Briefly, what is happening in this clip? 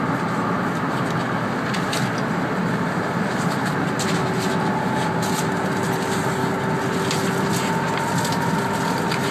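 Steady interior running noise of an E2 series Shinkansen car on elevated track.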